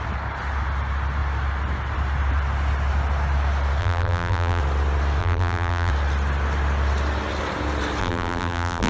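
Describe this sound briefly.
Heavy diesel trucks, a semi tractor and dump trucks, running on their engine compression brakes (Jake brakes): a loud, low, rapid rattle with road traffic underneath. The sound changes abruptly several times as one truck gives way to the next.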